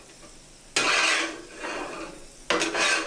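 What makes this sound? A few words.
griddle spatula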